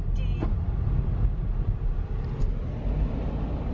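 Inside a 4x4's cabin: steady low rumble of the engine and tyres as the car wades along a flooded road, with the swish of water thrown up by the tyres.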